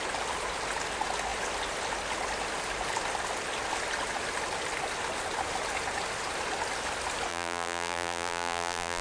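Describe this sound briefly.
Steady rush of a flowing river, an even wash of moving water with no break or change.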